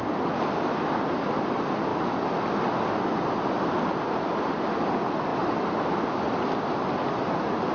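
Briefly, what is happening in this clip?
Steady rushing roar of a whitewater rapid, water pouring over a river wave and hole.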